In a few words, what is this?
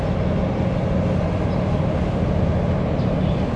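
ship engine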